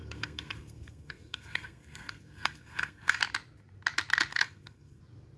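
Rapid clicking and rattling of metal parts as the old Makita angle grinder's gear head is handled and its spindle flange turned by hand. The clicks come in uneven clusters and are loudest between about three and four and a half seconds in.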